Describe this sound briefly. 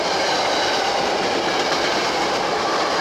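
SEPTA regional rail train approaching and passing.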